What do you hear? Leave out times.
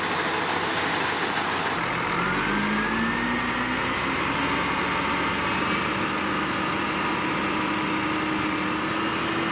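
Heavy diesel engine of earthmoving machinery running steadily, with runs of clanking.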